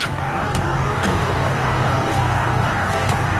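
Ford Mustang convertible's engine idling with a steady low hum that slowly grows louder. A few short sharp clicks of boot footsteps on concrete sound over it.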